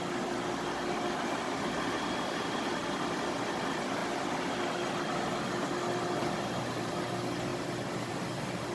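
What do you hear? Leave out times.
Chemcut 547 XL conveyorized developer running: a steady whir of its pumps and filtration with a constant hum.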